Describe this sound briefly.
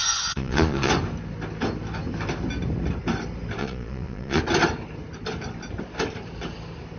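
A paint-spraying rig runs with a steady hum and level whining tones.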